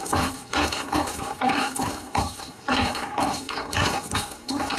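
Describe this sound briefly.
Wooden spatula scraping and stirring whole coriander, cumin and fennel seeds around a small dry pan.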